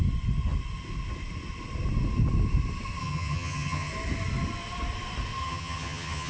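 JR E131 series electric train running past close by along the platform, its wheels rumbling on the rails, loudest about a third of the way in. A faint rising whine sounds through the middle as it goes by.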